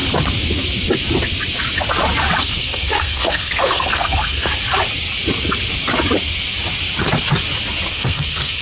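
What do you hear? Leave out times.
Grass being cut and pulled by hand: faint rustling.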